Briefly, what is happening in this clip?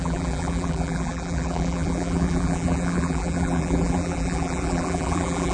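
Sonalika RX 47 4WD tractor's diesel engine running steadily under load as it pulls a rotavator through wet paddy mud, growing gradually louder as it comes closer.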